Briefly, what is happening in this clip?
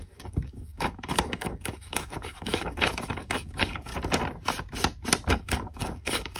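An ink blending tool rubbed and dabbed along the edges of a sheet of embossed paper, making rapid, irregular scratchy strokes, with the paper rustling as it is handled.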